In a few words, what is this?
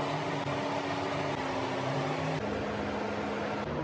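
hum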